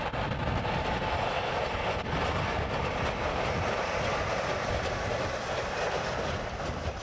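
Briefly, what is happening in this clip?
Steel wheels of a passing rail maintenance move, a truck hauling a flatcar loaded with a crane, rolling along the track with a steady clickety-clack.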